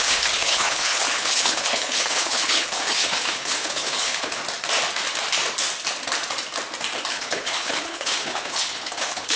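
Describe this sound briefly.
A class of children making the sound of rain with their hands and bodies as the thunderstorm dies away: a dense patter of many taps that thins out.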